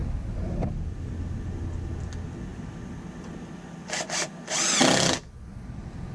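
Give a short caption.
Cordless drill/driver driving screws into a wooden box frame in short bursts, a few at a time, with low knocks and rumble of the boards being handled between them.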